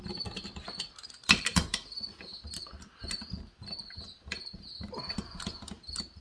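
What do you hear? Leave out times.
Light clicks and knocks of screws being turned down by hand on a chainsaw engine block.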